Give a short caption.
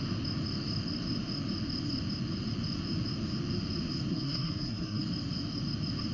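Steady outdoor background noise picked up by the nest camera's microphone: a constant low rumble, like wind on the microphone, with a continuous high insect-like trill above it.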